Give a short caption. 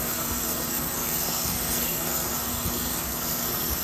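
Crankshaft grinder's wheel grinding a rod journal on a 454 big block Chevy crankshaft under flowing coolant, a steady hissing grind, taking the journal 0.010 in undersize.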